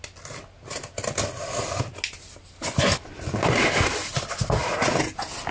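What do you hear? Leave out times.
Cardboard shipping box being handled and opened by hand: irregular scraping, rustling and tearing of cardboard and packing tape, with several sharp knocks as the box is set down and its flaps are pulled.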